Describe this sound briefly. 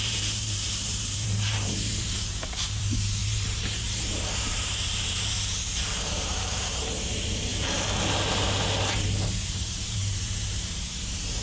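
Gravity-feed airbrush hissing as it sprays paint, the air-and-paint hiss swelling and easing as the trigger is worked.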